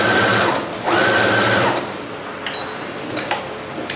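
Electric home sewing machine stitching a hem in two short runs of under a second each, with a brief pause between them. It stops about halfway through, and a few faint clicks follow.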